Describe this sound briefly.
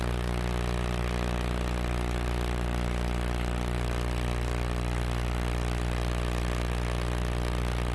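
A steady low electrical hum with a buzz of evenly spaced overtones above it, not changing at all.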